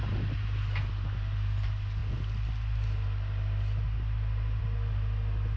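Deere 270 skid steer's diesel engine running steadily at working speed as the machine drives forward, a loud low drone with a few faint knocks.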